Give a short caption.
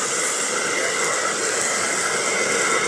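A large rump steak and mushrooms sizzling steadily on a hot cast iron pan, with a few louder flares of sizzle along the way.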